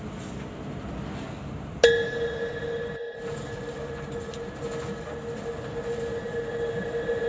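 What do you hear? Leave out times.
Road and engine noise inside a moving bus.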